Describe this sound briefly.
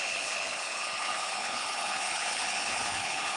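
Handheld electric machine polisher with a foam pad running steadily against car paint: a loud motor whine over a rushing hiss.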